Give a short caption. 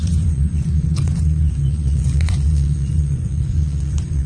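Scattered sharp clicks and rustles of dry leaf litter and twigs as hands pull wild mushrooms from the forest floor, over a low steady drone.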